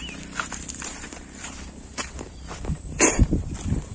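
Footsteps of a person walking on a grassy path, irregular soft steps, with a louder thump a little over three seconds in.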